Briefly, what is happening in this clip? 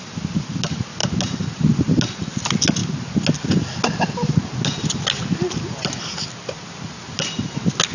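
A basketball being batted and bounced by a border collie at play.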